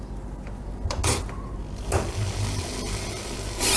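Two light clicks, then near the end a power drill starts up and bores into a wooden base.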